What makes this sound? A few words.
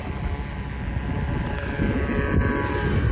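propeller plane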